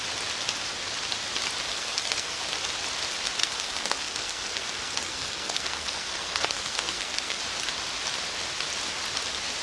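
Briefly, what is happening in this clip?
Steady rain falling on forest foliage: an even hiss with many separate drops heard as small ticks throughout.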